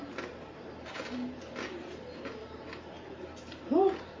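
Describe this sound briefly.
Crunching and chewing of crisp rolled tortilla chips, heard as many small clicks, broken by a few short closed-mouth hums reacting to the chili heat, one of them rising in pitch.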